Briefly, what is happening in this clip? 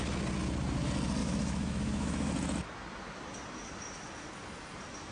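Road traffic.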